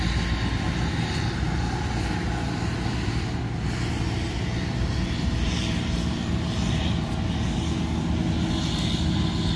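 A steady, unbroken low engine drone.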